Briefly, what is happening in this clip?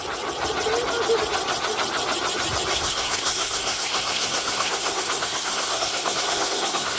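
Catherine wheel firework spinning, its burning jets giving a steady hiss with a rapid fluttering pulse.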